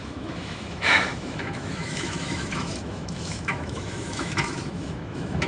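Push-button public drinking fountain running: a thin stream of water falls from the spout and splashes onto a metal drain grate, with a brief louder sound about a second in.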